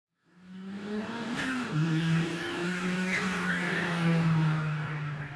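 Car engine held at steady high revs, with a brief squeal about one and a half seconds in. It fades in and fades out again.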